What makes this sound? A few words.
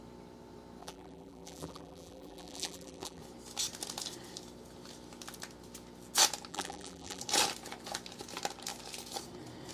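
foil wrapper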